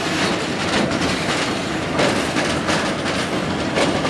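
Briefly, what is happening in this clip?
Czech-built electric locomotives (two class 183 and a class 131 twin unit) running light and slowly through the station, wheels clattering over rail joints and points with a thin high wheel squeal at times.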